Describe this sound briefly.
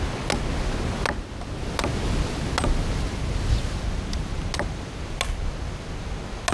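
Machete chopping into the husk of a green coconut to open it.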